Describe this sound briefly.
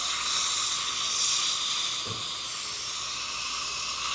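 Dental suction tip hissing steadily as it draws blue tooth-prep gel off the teeth before braces are bonded, with a couple of short clicks along the way.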